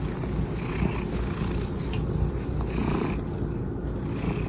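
Domestic cat purring close to the microphone, a steady low rumble that swells with each breath about every second and a half.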